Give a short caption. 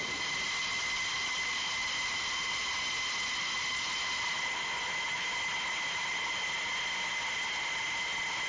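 Jet engine idling on the flight line: a steady high-pitched turbine whine over a rushing hiss, holding one pitch throughout.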